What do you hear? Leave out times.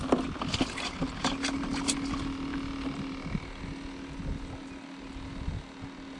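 Low rumble of wind on the microphone under a steady hum.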